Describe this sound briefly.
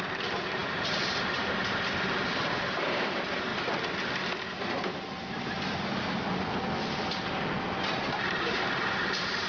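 Automatic sack-filling and bag-handling machinery running: a steady machine hum with a low drone, broken by a few sharp clacks and knocks.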